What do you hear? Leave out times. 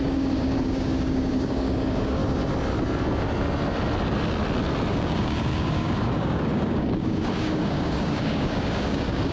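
Kawasaki Ninja 400's parallel-twin engine running hard at racing revs, its pitch rising and falling with throttle and gear changes through the corners, under heavy wind noise on the onboard microphone.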